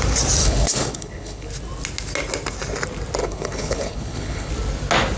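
Sharp clicks and knocks from handling a Pepsi bottle, with a loud snap about half a second in, then a few smaller clicks and a louder knock near the end.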